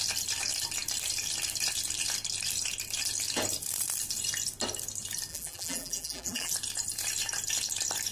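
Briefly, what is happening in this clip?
Hot oil sizzling in a steel pot around an Indian bay leaf (tej patta) frying in it, a steady hiss.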